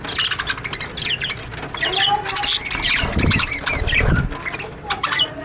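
A cageful of budgerigars chattering: many short, quick chirps and clicks overlapping, with two brief low rustles a little past the middle.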